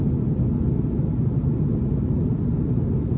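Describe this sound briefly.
Airbus A330-300 passenger cabin in cruise: a steady, low rumble of airflow and engines.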